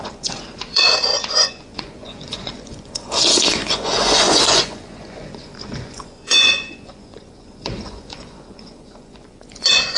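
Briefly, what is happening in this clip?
A person eating chicken close to the microphone.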